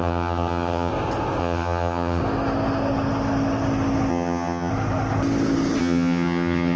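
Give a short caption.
Wheat thresher running at working speed as wheat is fed in, driven by a New Holland Al-Ghazi 65 hp tractor: a loud, steady mechanical running with a hum.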